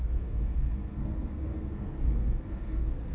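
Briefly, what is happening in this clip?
Car driving along a road: steady low rumble of tyres and engine.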